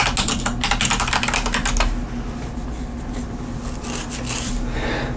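Quick typing on a computer keyboard, a fast run of key clicks for about two seconds, then only a faint steady hum.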